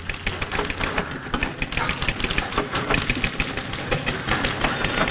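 Typewriter keys clattering in a rapid, continuous stream of keystrokes.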